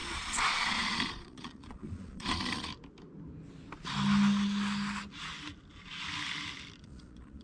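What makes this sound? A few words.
fishing reel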